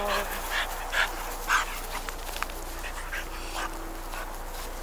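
French bulldog puppy giving a short whine at the start, then a few short, sharp sounds as it plays.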